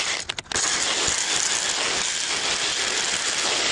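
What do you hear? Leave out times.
SDS hammer drill boring a long masonry bit into brickwork at an angle, a steady rattling drone.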